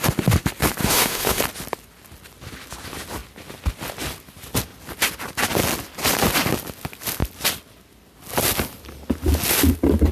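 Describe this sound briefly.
Paper and plastic toy packaging being handled, crinkled and torn in irregular bursts with short pauses between them.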